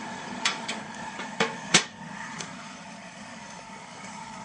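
Steel firebox door of a smoker being shut and its metal latch lever thrown: a handful of sharp metal clicks and clacks over the first two and a half seconds, the loudest about two seconds in, over a steady hum.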